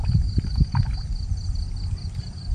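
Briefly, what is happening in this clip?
Steady, high-pitched chirring of an insect chorus, finely pulsing without a break, over a low uneven rumble on the microphone.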